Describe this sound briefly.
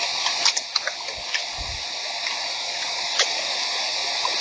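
Computer keyboard keys clicking now and then, about a dozen sharp, irregularly spaced taps over a steady hiss.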